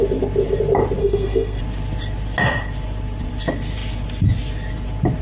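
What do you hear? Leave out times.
Wooden rolling pin rolling out bread dough on a granite countertop, with scattered sharp knocks as the wooden pin is set down and bumps against the stone, about eight in all.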